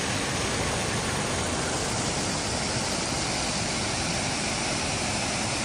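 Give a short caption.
Water rushing over a series of small rock cascades.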